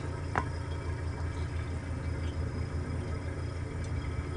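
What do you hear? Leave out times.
GE Monitor Top refrigerator's sealed compressor running with a steady hum, with refrigerant boiling in the evaporator: the sign that the freshly charged system is cooling.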